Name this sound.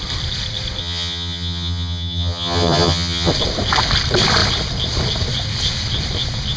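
fish handling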